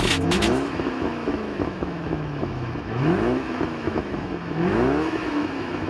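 Shelby-badged 2005–2009 Ford Mustang V8 exhaust, revved in place between 2,000 and 4,000 rpm. There are about four throttle blips, each rising in pitch and falling back to a rumbling idle.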